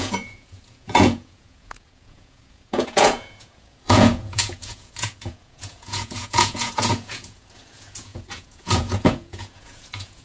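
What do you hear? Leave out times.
Meat cleaver chopping through raw chicken on the bone on a cutting board: irregular sharp chops.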